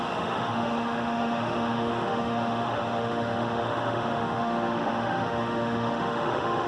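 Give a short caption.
CPTM electric commuter train running along the platform.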